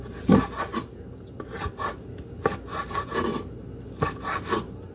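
A large kitchen knife slicing cooked chicken breast on a bamboo cutting board: irregular rasping strokes as the blade saws through the meat, with taps of the blade on the wood.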